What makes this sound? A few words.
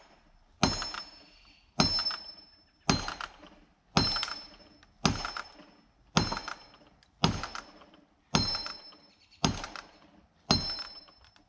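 wedge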